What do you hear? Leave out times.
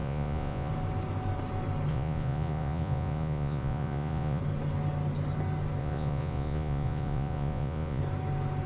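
Farm tractor's diesel engine running steadily, a low drone with a faint steady whine above it.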